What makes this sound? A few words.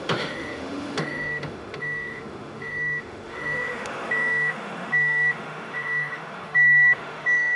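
warning beeper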